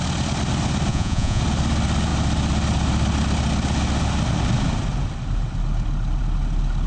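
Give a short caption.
North American Harvard's nine-cylinder Pratt & Whitney R-1340 Wasp radial engine idling on the ground with the propeller turning, a deep, loud rumble.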